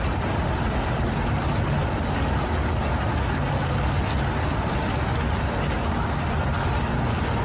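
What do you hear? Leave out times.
A single foaming fountain jet splashing down into its pool: a steady, even rush of falling water.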